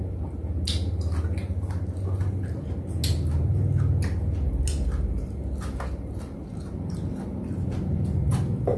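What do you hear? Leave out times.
A person eating: chewing food with short mouth clicks, and now and then a light tap of chopsticks or spoon on a bowl.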